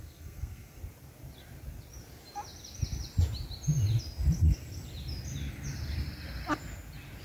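Mallard ducklings peeping: many short, high chirps, often falling in pitch, starting about two seconds in and going on through the rest. A few low, muffled rumbles about two and a half to four and a half seconds in are the loudest sounds.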